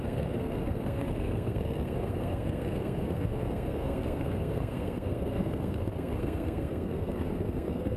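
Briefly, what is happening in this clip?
Steady, loud rush of engine, propeller and slipstream noise heard from a camera mounted outside under the belly of a Van's RV-7A light aircraft, with a faint steady high whine, through a final approach and landing on a grass strip.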